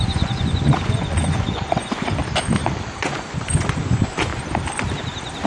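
Footsteps on an asphalt path: irregular scuffing steps over a low handling rumble. A faint, high, rapidly pulsing chirp sounds for the first two seconds.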